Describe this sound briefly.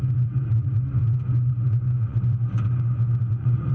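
BMW 325i's straight-six engine running hard, heard from inside the car: a loud, steady low drone.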